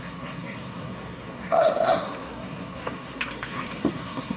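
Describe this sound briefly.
Ducklings bathing in a shallow plastic paddling pool, the water splashing and dripping in many small irregular splashes.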